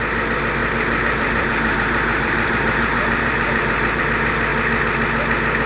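Tow truck's engine running steadily at a constant speed during a winch recovery.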